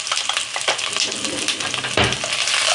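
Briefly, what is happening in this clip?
Chopped onion, carrot, ginger and garlic sizzling in hot peanut oil in an enamelled pot, with crackling throughout.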